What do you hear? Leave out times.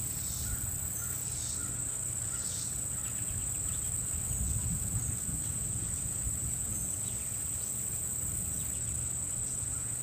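Insects trilling steadily at a high pitch in garden vegetation.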